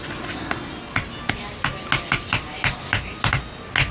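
Ratcheting hinge of a red plastic drone camera mount being turned by hand to a new angle: about ten sharp clicks at uneven intervals, starting about a second in.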